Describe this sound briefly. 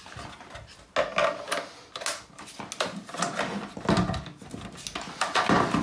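Hard plastic Milwaukee M18 battery and charger handled on a wooden tabletop: irregular clicks, knocks and scraping as the battery is taken off the charger and set down on the wood.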